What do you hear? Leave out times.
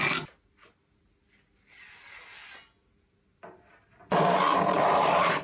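A saw file rasping across the teeth of a dovetail saw in about nine single strokes, in groups of one to three with pauses between.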